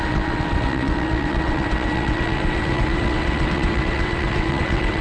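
Brushless electric motor of an S800 Sky Shadow flying wing in flight, whining at a steady pitch that dips briefly about half a second in, with wind rumbling over the onboard camera's microphone.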